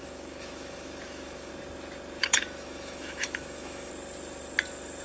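A few light clicks and taps of small metal hand tools against a two-stroke chainsaw's plastic parts while its carburetor fuel line is being worked loose, over a steady high chirring of crickets.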